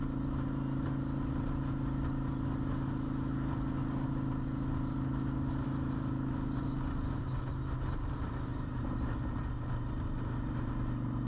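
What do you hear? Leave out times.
A Honda Shadow motorcycle's V-twin engine running steadily at cruising speed, heard from the rider's seat with wind rumble.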